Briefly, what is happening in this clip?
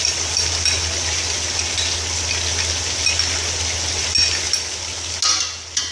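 Chicken, ginger-garlic paste and green chillies sizzling in hot oil in a large metal pot, with a wooden spoon clicking and scraping against the pot as it is stir-fried.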